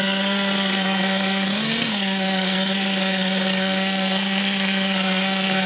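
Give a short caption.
Picco nitro glow engine of a Serpent Cobra 4WD buggy idling on its first run-up, the glow igniter still on the plug.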